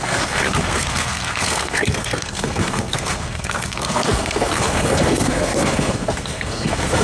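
Toyota 4Runner crawling slowly over rough trail: the engine runs low under a steady rumble, with scattered crunches and knocks from the tyres on rock and dirt.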